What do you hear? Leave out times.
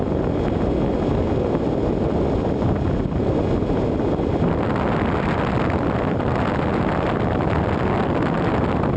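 Steady rush of airflow over the microphone of a camera riding on a Bixler electric RC plane in flight, mixed with the drone of its motor and propeller.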